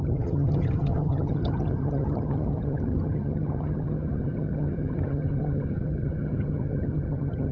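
Muffled, rumbling rush of water as heard underwater, loudest about a second in, with faint gurgling.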